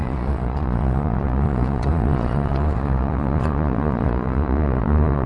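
Steady low rumbling background noise of an open parking garage, with a few sharp clicks near the end.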